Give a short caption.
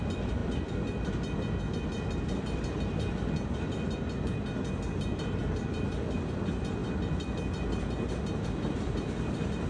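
Freight cars of a long train rolling past: a loud, steady rumble and clatter of steel wheels on rail.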